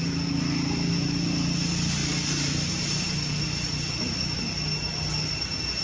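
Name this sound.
engine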